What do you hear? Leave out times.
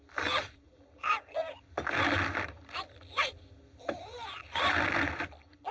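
Short bursts of scuffling and scraping across a wooden floor littered with broken crockery, mixed with sharp clicks and a few brief pitched vocal squeaks or grunts.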